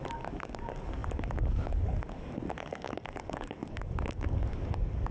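Heavy rain, its drops striking close to the microphone in many irregular sharp ticks over a low rumble.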